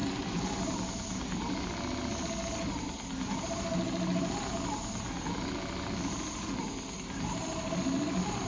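Richpeace large-format CNC automatic sewing machine running, stitching a pattern into a sheet held in its clamping frame. It makes a steady mechanical noise, with a whine that comes and goes every second or two and short rising and falling whirs as the sewing head moves and changes direction.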